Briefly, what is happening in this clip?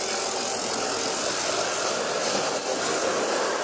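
G-scale model train running along its track through a corrugated pipe tunnel, a steady running noise of wheels and motor inside the pipe.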